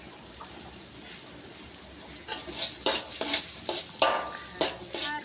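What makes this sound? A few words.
frying food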